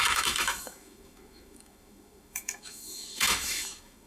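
Typing on a computer keyboard: a quick run of keystrokes in the first second, a few light taps near the middle, then one louder tap about three and a half seconds in.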